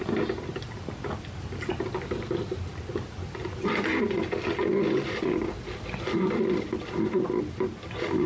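A person gulping a drink from a cup in large swallows, a run of loud wet gulps about two a second from about halfway through, after softer lip and mouth sounds.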